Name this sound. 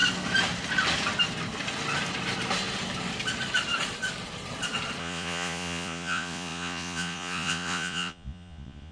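tractor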